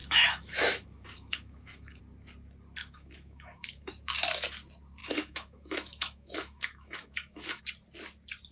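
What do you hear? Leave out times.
Pani puri being bitten and chewed close to the microphone.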